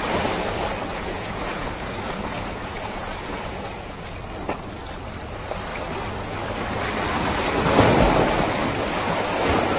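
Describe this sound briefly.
Small waves of a calm sea washing on the shore, the surf noise swelling and fading in slow surges.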